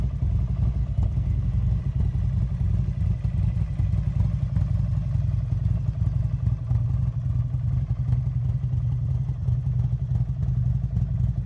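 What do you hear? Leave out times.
Buell motorcycle's air-cooled V-twin engine running with a steady, unchanging beat.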